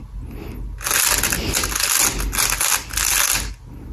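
3x3 speed cube turned rapidly by hand: a dense run of plastic clicking and clacking layer turns that starts about a second in and stops shortly before the end, the sound of a fast algorithm being executed.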